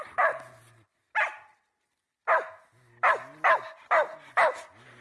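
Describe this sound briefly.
Shetland sheepdog barking repeatedly in short, sharp barks.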